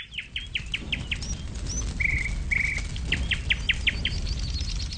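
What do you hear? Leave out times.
Several songbirds chirping and trilling.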